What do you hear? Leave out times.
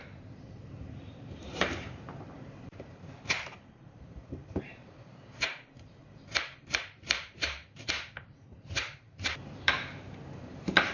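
Kitchen knife slicing a carrot on a wooden cutting board.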